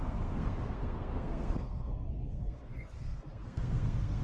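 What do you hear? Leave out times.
Car driving through city traffic: steady road and engine noise.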